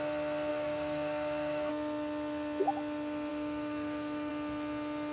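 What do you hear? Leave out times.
Honda CBR600RR inline-four engine held steady at about 9000 rpm, run under load on a chassis dynamometer as part of breaking in a freshly built race engine.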